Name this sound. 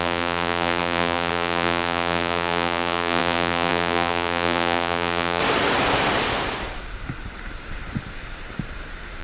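rain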